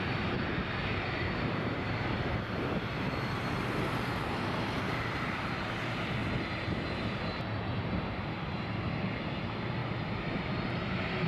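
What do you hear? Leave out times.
Boeing 747-400 freighter's four jet engines running at low thrust as it taxis onto the runway.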